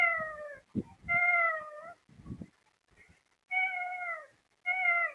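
Caged Alexandrine parakeets giving four short calls, each a clear pitched note that dips slightly, with a couple of soft knocks between them.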